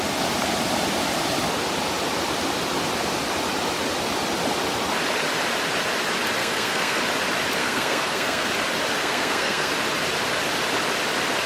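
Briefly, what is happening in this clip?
Steady rushing of a shallow forest stream.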